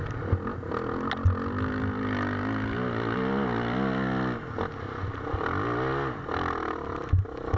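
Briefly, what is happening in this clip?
Off-road motorcycle engine being ridden hard, its pitch repeatedly rising and dropping as it revs and shifts, with knocks and rattles from the bike over rough ground.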